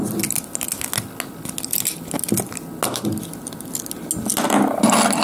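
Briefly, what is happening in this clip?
A Hyundai i10 flip key fob and its metal key rings being handled: scattered plastic clicks and metal clinks in short bursts, with quiet gaps between.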